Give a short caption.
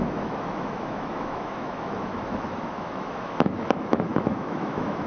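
Aerial firework shells bursting, heard from about 2.5 km away.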